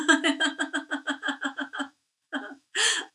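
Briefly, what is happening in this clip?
A woman laughing heartily as a laughter-yoga exercise, deliberate laughter rather than a reaction to a joke: bouts of rapid ha-ha pulses with short pauses between them.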